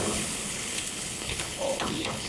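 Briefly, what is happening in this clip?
Thick dry-aged porterhouse steak sizzling as it sears on an infrared grill burner at high heat: a steady hiss with scattered sharp pops and clicks.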